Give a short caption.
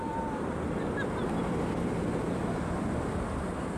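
Fireworks barrage heard from a distance.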